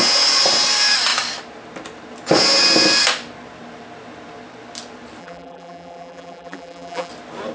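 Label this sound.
electric screwdriver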